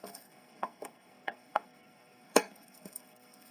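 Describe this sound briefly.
Metal wire whisk beating a thin liquid in a glass bowl.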